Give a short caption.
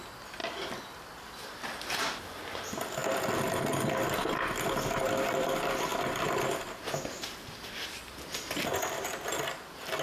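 Hydraulic floor jack pumped by its long handle.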